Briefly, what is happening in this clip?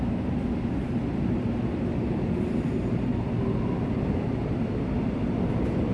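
Interior of a Korail Suin–Bundang Line electric train as it pulls away: steady rumble of wheels on rail.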